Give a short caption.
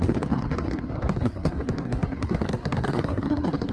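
Fireworks display: a dense, unbroken barrage of rapid, overlapping bangs and crackles.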